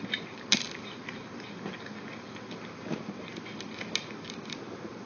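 A cat chewing dry kibble from a stainless steel bowl: irregular crunches and clicks, the sharpest about a second in.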